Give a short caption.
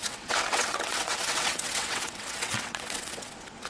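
Tissue paper and small cosmetic packaging crinkling and rustling as hands unwrap and handle a product box.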